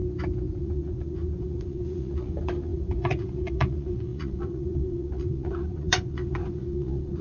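Scattered small plastic clicks and taps as nylon pry tools work along the edge of a ThinkPad laptop's bottom cover, unhooking its clips, with the sharpest click about six seconds in. A steady low hum runs underneath.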